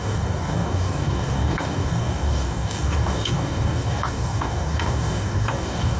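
Light metallic clicks and clinks of a timing chain and camshaft sprocket of a 5.3L LS V8 being worked off the camshaft by hand: about half a dozen scattered ticks, over a low steady rumble.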